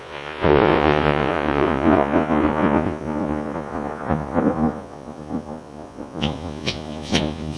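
A thunderclap that peaks about half a second in, then rumbles and fades over several seconds. Near the end come footsteps of shoes on a concrete sidewalk, about two steps a second.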